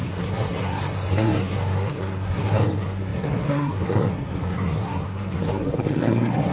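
Engines of several front-wheel-drive demolition derby cars running together in a steady drone, with some revving.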